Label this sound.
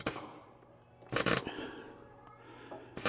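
welder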